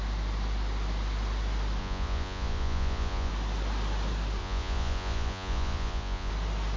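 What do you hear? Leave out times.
Floodwater rushing through fully raised dam gates: a steady, loud rush of churning water with a constant deep rumble underneath.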